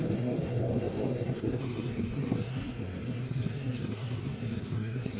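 Distant roar of the PSLV rocket's motor during ascent, a steady low rumble. A steady high hiss runs over it and cuts off suddenly near the end.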